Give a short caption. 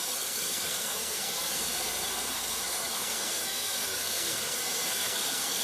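Narrow-gauge steam locomotive Countess, a GWR No. 823 0-6-0 tank engine, hissing steam as it runs slowly up close. The hiss grows steadily louder as it draws alongside, over a low rumble.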